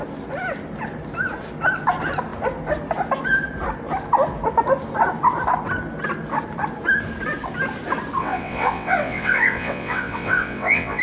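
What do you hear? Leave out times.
Two-week-old Australian Labradoodle puppies whimpering and squeaking in a constant stream of short, high cries.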